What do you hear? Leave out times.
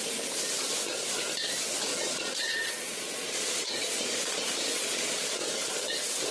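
Food sizzling as it is stir-fried in a wok, with a metal ladle clinking and scraping against the pan.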